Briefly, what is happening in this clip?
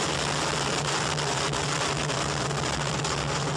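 Steady roar of a missile's rocket motor at launch: a dense, even rushing noise with a low hum underneath.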